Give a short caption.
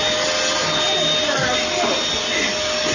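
Corded electric stick vacuum running steadily with a constant motor whine as it is pushed over a wooden floor.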